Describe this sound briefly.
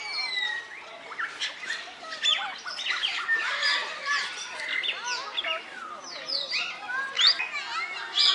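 A dense chorus of many birds calling at once, with short rising and falling whistled notes overlapping one another.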